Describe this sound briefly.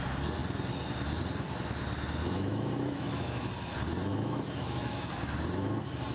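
Scania V8 diesel truck engine being revved again and again.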